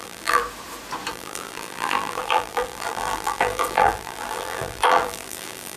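Light metal clicks and knocks as an electric water heater's heating-element flange is seated and its bolts are turned with a spanner, the loudest knock about five seconds in.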